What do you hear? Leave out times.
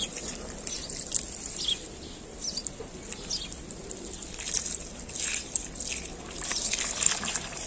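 Water running from a garden hose into a flooded planting basin in soil, trickling and splashing with many small irregular splashes.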